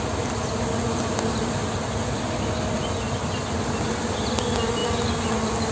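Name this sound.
honeybee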